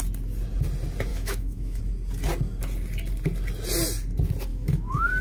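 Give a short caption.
Clear plastic card sleeve rustling and clicking as a trading card is handled and slid into it.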